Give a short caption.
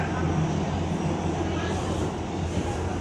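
R142 subway car running between stations.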